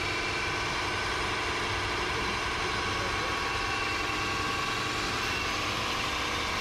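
An engine idling steadily: an even hum at one unchanging pitch that cuts in abruptly just after the start.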